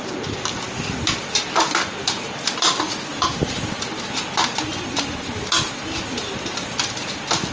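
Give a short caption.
Soft dough greased with ghee being kneaded by hand in a steel bowl: irregular sticky slaps and clicks as the dough and fingers press against the steel.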